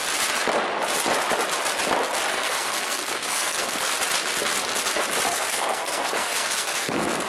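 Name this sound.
fireworks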